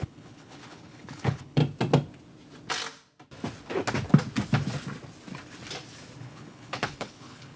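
Scattered knocks and light clatter of tools and timber being handled on a worksite floor.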